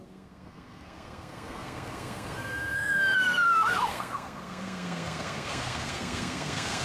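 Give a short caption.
Car driving with steady engine and road noise.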